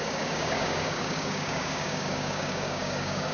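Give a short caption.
JCB 3DX backhoe loader's diesel engine running steadily as the machine moves and works with its front loader bucket.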